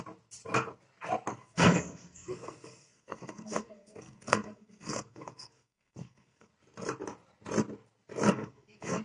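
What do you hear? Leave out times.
Scissors cutting through fabric.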